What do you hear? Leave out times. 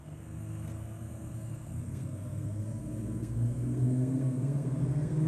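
Chevrolet Suburban V8 with long-tube headers, no catalytic converters and a Magnaflow exhaust with a built-in X-pipe driving past.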